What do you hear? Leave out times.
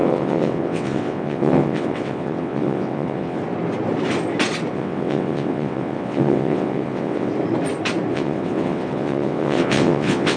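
Interior running sound of a JR Kyushu 303 series motor car.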